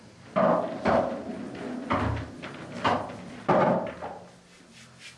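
Pool balls in play after a shot: a run of knocks and clunks as the balls strike the cushions and each other and drop into pockets, about five loud ones, then a few faint ticks near the end.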